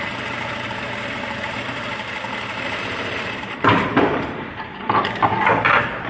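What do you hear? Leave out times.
Industrial sewing machine running steadily as it stitches.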